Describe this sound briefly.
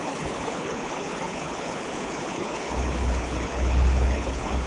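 Shallow creek water running steadily over rocks.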